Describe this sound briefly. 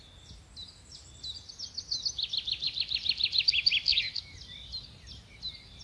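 Songbirds singing.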